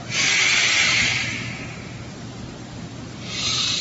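A man breathing audibly and forcefully through paced cat-cow movements: one long breath of about a second and a half, then another starting near the end. The breaths are deliberate and quick, to build body heat.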